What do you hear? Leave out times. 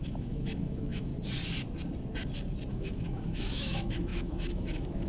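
Marker pen scratching across notebook paper in many short strokes, faint, over a low steady hum.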